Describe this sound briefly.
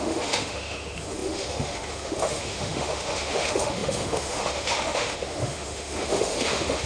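A herd of African elephants walking close by over dry grass and sand: irregular rustling, soft footfalls and small crackles over a steady background hiss.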